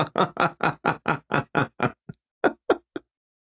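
A man laughing hard in a long run of quick, even 'ha' pulses, about six a second, which slow, thin out and stop about three seconds in.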